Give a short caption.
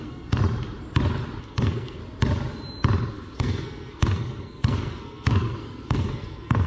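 Basketball dribbled on a concrete court.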